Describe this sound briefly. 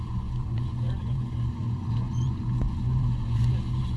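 A sportfishing boat's engines running steadily, a low, even drone.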